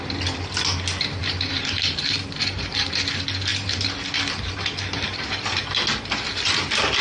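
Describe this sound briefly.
A raccoon pawing at a wooden toy abacus, its beads clicking and clacking irregularly against each other and the frame.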